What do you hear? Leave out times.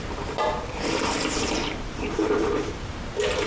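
A taster sipping red wine and drawing air through it in the mouth: several short, airy slurps and breaths, with a few small clicks of lips and tongue.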